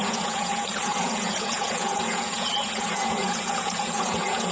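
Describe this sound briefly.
A thin jet of water splashing and trickling over muddy toy tractors and puddled water, with a steady faint hum underneath.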